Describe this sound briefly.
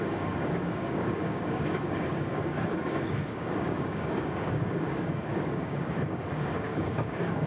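Running sound of a JR West 117 series (100 subseries) electric train heard from inside the passenger car: a dense, steady rumble of wheels and traction motors with light clacks over the rail joints.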